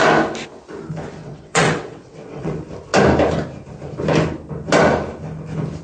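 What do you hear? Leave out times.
Irregular knocks, clicks and scrapes of a Bosch front-loader's plastic control panel and top cover being handled and a screwdriver working at the cabinet screws.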